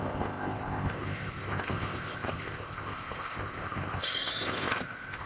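Wind noise on the microphone of a moving motorcycle, with the bike's engine running underneath. A brief high-pitched tone sounds about four seconds in.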